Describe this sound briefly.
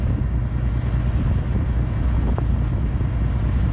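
Meon Kaiun ferry under way: a steady low drone from its diesel engines, with wind and the rush of water along the hull.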